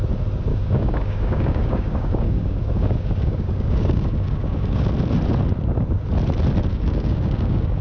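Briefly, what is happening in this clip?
Open-top 1972 Porsche 914-6 on the move: heavy wind rushing over the microphone, with the car's 2.7-litre twin-plug flat-six engine running underneath.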